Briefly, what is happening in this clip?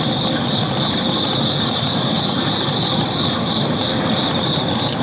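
Steady, high-pitched chorus of night insects, a continuous pulsing trill, over a constant low background rumble.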